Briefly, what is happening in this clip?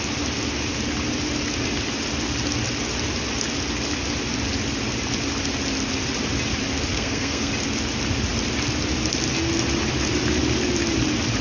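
Heavy rain falling on a wet asphalt road, a steady hiss, with the hum of passing traffic at times.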